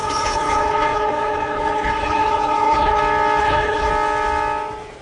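Diesel locomotive horn sounding one long steady blast, a chord of several tones, over the low rumble of the moving train. The blast fades out near the end.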